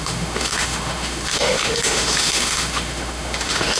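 Sticky label paper and clear tape being handled and peeled apart by hand: faint crinkling with small scattered ticks, busiest from about one and a half to nearly three seconds in.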